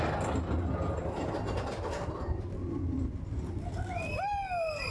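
Expedition Everest roller coaster train running along its steel track with a steady low rumble. About four seconds in a high wheel squeal sets in, wavering at first and then holding steady.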